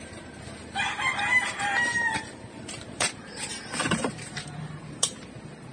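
A rooster crows once, about a second in, a call lasting over a second. Afterwards come a few sharp knocks from a steel cooking pot being carried and set down on a wooden table.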